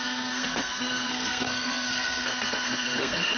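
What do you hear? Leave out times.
Electric hand mixer running in a glass bowl, beating butter and mashed banana into batter: a steady motor hum with many knocks and rattles of the beaters against the bowl.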